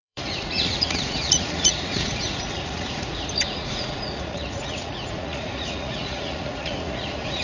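Small wild songbirds calling: a rapid series of short falling chirps, with one loud, thin, high whistle about four and a half seconds in and a few sharp clicks. A brief dropout cuts the sound just after the start.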